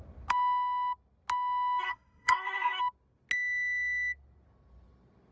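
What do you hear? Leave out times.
Workout interval timer's start countdown.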